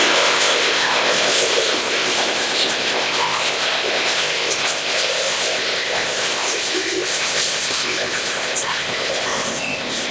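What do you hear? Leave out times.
Long freight train's cars (covered hoppers, centerbeam flatcars, boxcars) rolling past at close range: steady, loud wheel-on-rail noise.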